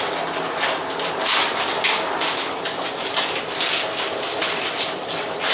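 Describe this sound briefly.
A pot of water at a rolling boil, bubbling steadily, with irregular sharp clicks and clinks of cookware as dry spaghetti goes in.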